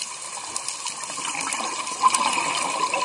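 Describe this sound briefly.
Scuba breathing heard underwater through a regulator.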